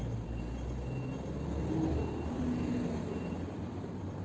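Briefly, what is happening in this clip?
Road traffic beside the sidewalk.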